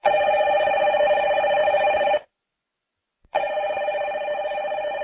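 Desk telephone ringing twice, each ring about two seconds long with a fast trilling warble, about a second apart.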